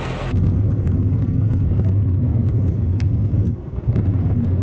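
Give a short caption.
Steady low rumble of a moving vehicle with wind on the microphone.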